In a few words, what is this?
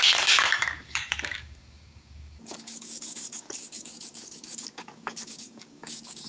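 spray can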